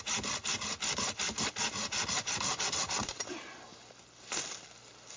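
Folding pruning saw cutting through the base of a green sapling in quick, even strokes, about five a second, that stop suddenly about three seconds in. A single sharp knock follows about a second later.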